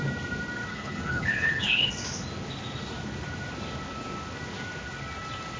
After a strong thunderstorm, I took this light rain in the garden. You can hear very quietly a siren in the background and a train horn
light, field-recording, ambience, birds, ambient, wind, rain, ambiance, garden, nature